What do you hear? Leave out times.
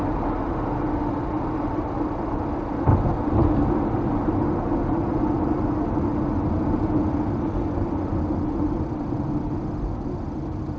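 Steady road and engine noise inside a moving car, as picked up by a dash cam's built-in microphone: a low rumble with tyre hiss.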